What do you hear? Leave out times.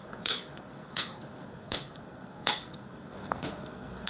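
Hard plastic clicks from 3D-printed parts being fitted together and handled: small hexagonal adjuster inserts pressed into the hexagonal cutouts of printed arm brackets.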